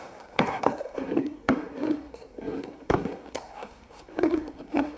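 Crushed ice being chewed, a mouthful at a time, with sharp, irregular crunches every half second to a second.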